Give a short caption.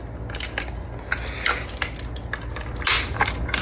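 Keys jingling and sharp plastic clicks and knocks as a Notifier NBG-12SP fire alarm pull station is handled and reset with its key.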